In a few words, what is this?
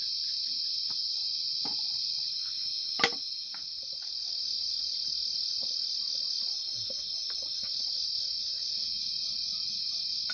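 insects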